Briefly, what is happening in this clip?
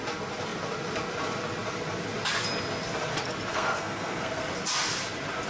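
Irregular sharp clanks of steel shovel blades being struck and formed, over a steady din of workshop machinery.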